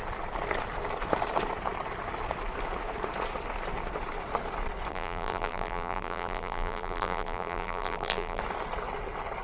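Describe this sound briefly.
Crooked Path Rogue e-bike rolling over a rough gravel path: a steady rush of tire noise with many small, irregular clicks and rattles from the bike.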